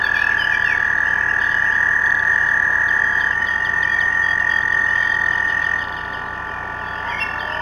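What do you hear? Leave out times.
A chorus of frogs trilling: long, unbroken high trills, two or three overlapping at slightly different pitches.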